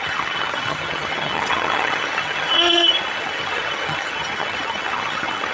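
Steady rain hissing down on a flooded street, with one short vehicle horn toot about two and a half seconds in.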